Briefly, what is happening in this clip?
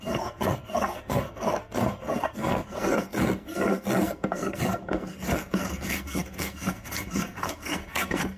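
Rosewood board being sanded by hand.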